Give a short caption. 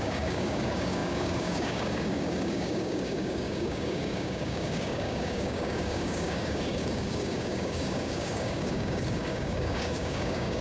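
Freight train cars rolling past, wheels clicking over the rail joints in a steady clickety-clack.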